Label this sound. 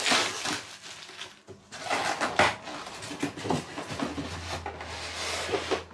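packaging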